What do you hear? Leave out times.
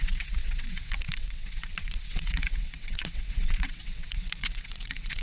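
Mountain bike ridden down a forest trail, heard from the rider's own camera: a steady wind rumble on the microphone with frequent sharp clicks and knocks as the bike rattles over the rough ground.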